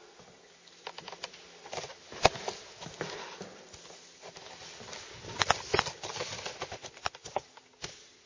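A T-bar floor-finish applicator on a pole being pushed and turned across a hardwood floor, giving irregular clicks and knocks, with one sharp knock about two and a half seconds in and a cluster of clicks around six seconds.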